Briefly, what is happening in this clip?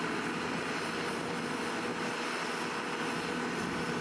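Large Volvo EC480DL crawler excavator's diesel engine running steadily under load as it digs and loads.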